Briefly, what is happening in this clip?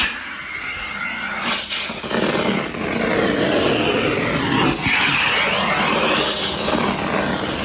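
Carpet-extraction stair tool and vacuum hose spraying and sucking water from carpeted stairs: a steady rushing hiss of suction that shifts in pitch as the tool moves, dropping away briefly a few times when it lifts off the carpet.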